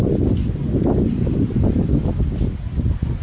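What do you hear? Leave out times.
Wind buffeting the camera's microphone outdoors, a loud, uneven low rumble that gusts up and down.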